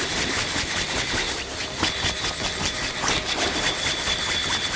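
Steady rush of a fast, shallow river flowing over gravel, an even wash of water with fine splashing.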